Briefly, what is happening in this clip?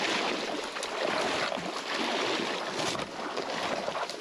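Wading through a shallow, fast-flowing creek: the steady rush of the stream.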